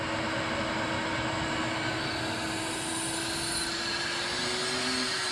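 Ridgid wet/dry shop vacuum running steadily, with air rushing through its hose and a steady motor tone that rises a little late on.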